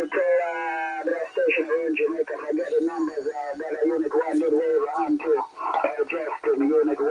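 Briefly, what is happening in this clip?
A voice coming over single-sideband radio from a Xiegu G90 HF transceiver's speaker: another station's operator talking, with the thin, narrow sound of SSB radio audio.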